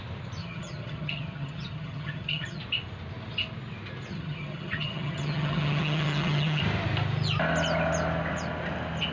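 Many caged small birds chirping: short, high, downward-sliding chirps in an irregular stream. In the second half, a louder swell of low hum and hiss builds, peaks and then drops off abruptly.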